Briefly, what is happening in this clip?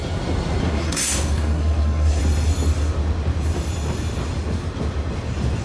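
A diesel freight locomotive passes close by with a deep engine rumble.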